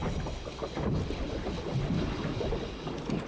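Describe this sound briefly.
Choppy water slapping irregularly against the hull of a small drifting boat, with wind buffeting the microphone.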